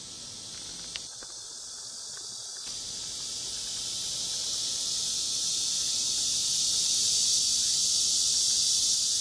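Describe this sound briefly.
A chorus of cicadas.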